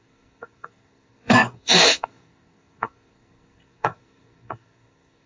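A person coughs: two harsh bursts in quick succession about one and a half seconds in. A few faint short clicks sound before and after.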